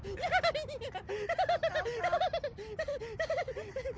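A rapid run of short, high-pitched giggles, each rising and falling in pitch, like a person being tickled and snickering.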